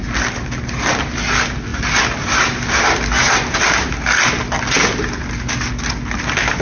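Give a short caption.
Wrapping paper rustling and crinkling in irregular crackles as it is cut, folded and crumpled around a gift box.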